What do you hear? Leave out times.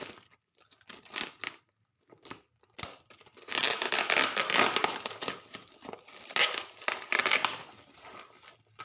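Black bubble-wrap packaging and clear plastic tape crinkling and rustling as the parcel is handled, with tape being pulled and torn off in irregular bursts broken by short pauses.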